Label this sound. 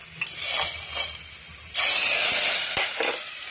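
tadka sizzle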